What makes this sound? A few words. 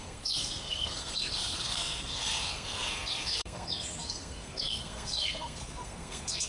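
bird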